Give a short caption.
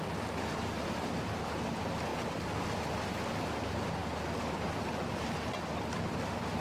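Motor vessel under way: the steady rush of the bow wave and wake along the hull, with the low drone of the engine underneath.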